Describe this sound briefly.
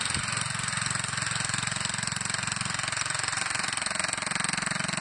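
Small single-cylinder engine of a David Bradley walk-behind garden tractor running steadily under way. It sounds smooth, not missing or stuttering.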